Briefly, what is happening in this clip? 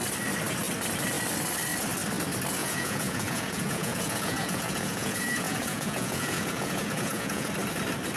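Vintage Italian motor scooter engines running steadily, a dense engine noise.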